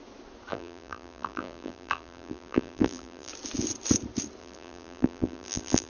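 Small plastic toy furniture pieces being handled: faint scattered clicks and light taps of plastic on plastic. Bursts of rustling come in the second half, the loudest just before the end.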